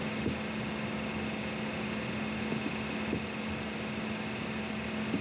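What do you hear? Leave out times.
A steady low hum over even hiss.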